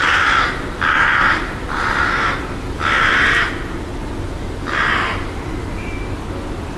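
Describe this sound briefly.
Rook cawing.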